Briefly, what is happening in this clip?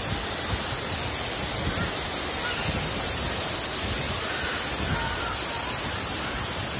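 Waterfall's water rushing in a steady, unbroken roar.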